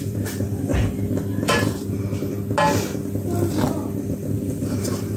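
Steel ladle clinking and scraping against a steel pot while stirring boiling milk, with two sharper knocks about a second apart near the middle, over a steady low hum.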